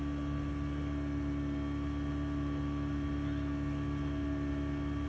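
Speedboat outboard motor running at a constant pitch under load, towing a banana boat.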